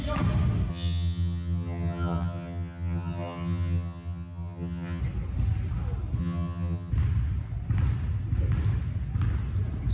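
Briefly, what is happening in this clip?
Basketball game in a large gym hall: a basketball bouncing on the hardwood floor as it is dribbled, with repeated short knocks throughout, and players calling out to one another.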